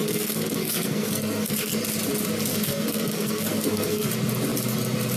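Plastic-wrapped pastries being set down into paper boxes: wrapper crinkling and light taps, many in quick succession, over a steady low hum.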